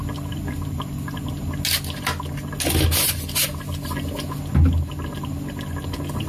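Thick chicken korma gravy simmering in an open pressure cooker, bubbling with a few short wet pops, over a steady low hum.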